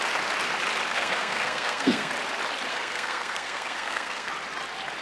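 Audience applauding, the clapping fading gradually away, with one brief voice heard about one and a half seconds in.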